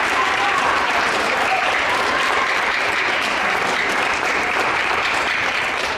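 Audience applauding steadily after a winner is announced, the clapping dying away near the end.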